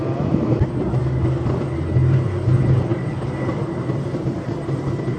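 Military helicopter running on the ground: a steady low engine and rotor drone with a thin high whine over it.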